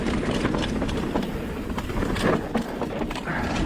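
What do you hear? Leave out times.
Trek Slash mountain bike on Bontrager Kryptotal tyres descending a dirt forest trail. The tyres rumble over roots and stones, with frequent knocks and rattles from the bike, over a heavy low rumble.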